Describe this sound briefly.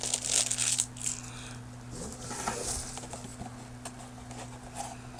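Packaging crinkling and rustling as it is handled.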